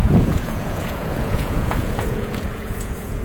Sound effects > Vehicles
A bus passes by
bus, bus-stop, Passing